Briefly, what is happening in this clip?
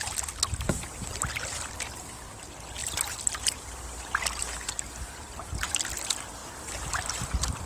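Kayak paddle strokes in calm canal water.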